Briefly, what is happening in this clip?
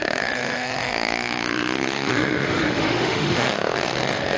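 Motocross bikes racing on a dirt track, their engines revving up and down again and again as the riders accelerate, shift and back off through the turns and jumps, several bikes heard at once as they pass.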